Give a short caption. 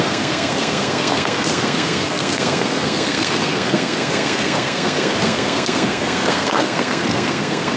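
Running water, a steady rush, with a few light clicks and taps scattered through it.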